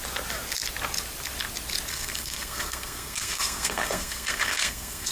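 Pages of a Bible being leafed through: a scattering of faint, brief paper rustles, a few more of them close together about three and a half to four and a half seconds in.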